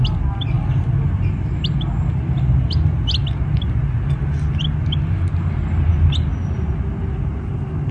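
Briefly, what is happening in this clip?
Baby chicks peeping.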